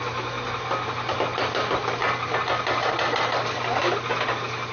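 Electric stand mixer motor running steadily with its beater turning, while a quick run of clicks and taps from a spoon on a small bowl comes between about one and four and a half seconds in, as ingredients are added to the mixing bowl.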